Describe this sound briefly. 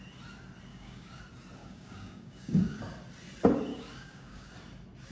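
Team Losi Micro-B RC buggy's small electric motor whining as it drives around a carpeted track, with four dull thumps as it hits the ramps.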